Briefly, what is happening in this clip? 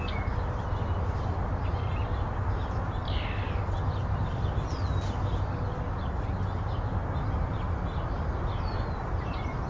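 Outdoor garden ambience.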